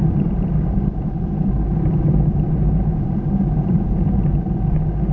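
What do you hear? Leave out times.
Steady in-cabin road noise of a car cruising at about 48 mph.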